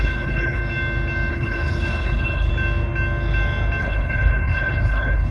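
Railroad grade-crossing warning bell ringing steadily as the gates lower, falling silent shortly before the end, over a steady low rumble.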